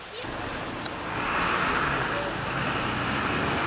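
Outdoor urban ambience: a steady rushing noise that swells about a second in, with faint distant voices.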